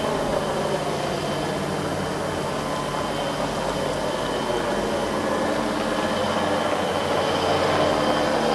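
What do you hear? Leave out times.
A helicopter flying off over the river: a steady engine drone with a faint high turbine whine over a rushing haze.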